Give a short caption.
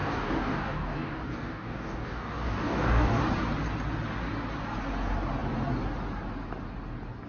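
Road traffic going by, a broad rushing noise that swells and fades a few times over a steady low rumble, with a few faint ticks.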